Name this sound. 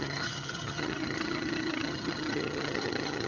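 lathe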